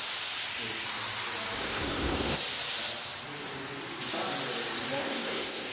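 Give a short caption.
Compressed-air spray gun hissing steadily as it sprays Fabrican liquid spray-on fabric onto skin. Several spray passes are cut together, and a low steady hum lies under parts of them.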